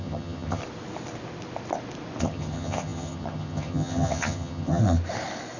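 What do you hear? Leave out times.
Sleeping dog making small wet mouth clicks and smacks.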